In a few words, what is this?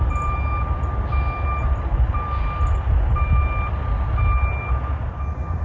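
reversing alarm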